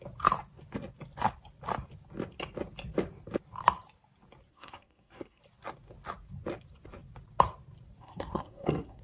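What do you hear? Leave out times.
Close-miked chewing and crunching of wet, pasty chalk: a dense run of crisp crunches and clicks from the teeth.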